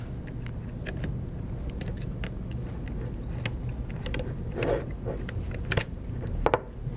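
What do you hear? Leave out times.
Small metal tools clicking and scraping against bolt hardware as an M3 nylon lock nut is tightened with a hex key and a small flat wrench. The clicks are irregular.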